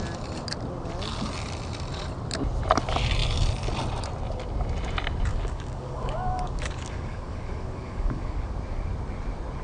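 Wind buffeting the microphone, a steady low noise, with a few short clicks and faint snatches of voice.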